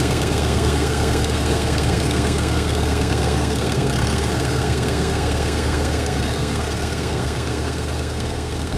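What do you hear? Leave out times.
Lycoming IO-320 four-cylinder engine of an RV-6 homebuilt airplane idling up close, propeller turning, a steady low drone.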